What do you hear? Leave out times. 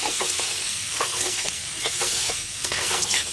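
Vegetables sizzling in hot oil in a kadhai while a spoon stirs and scrapes them.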